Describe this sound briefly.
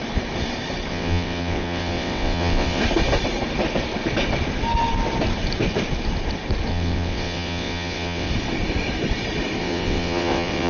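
Moving passenger train, heard from the side of a coach, its wheels clicking over the rail joints.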